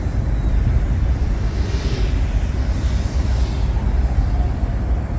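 A 5-inch FPV quadcopter on Foxeer Donut toroidal propellers whirring in flight, with a rush of higher prop noise that swells between about two and four seconds in. A steady low rumble of wind on the microphone runs underneath.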